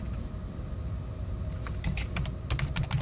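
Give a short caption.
Typing on a computer keyboard.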